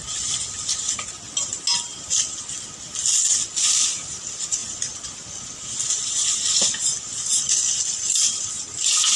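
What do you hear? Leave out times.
Short rustles and light clicks of dry pan-aw stalks and brush being cut and handled with a bolo knife, coming in irregular bursts.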